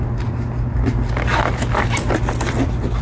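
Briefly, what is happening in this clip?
Sterile gloves being pulled on from their paper wrapper.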